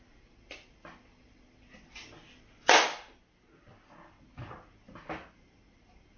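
Webley Alecto .177 multi-pump air pistol being handled before a shot: several light clicks, one loud snap about two and a half seconds in as the pump arm is closed, then two more clicks.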